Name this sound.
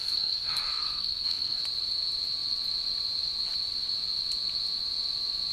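crickets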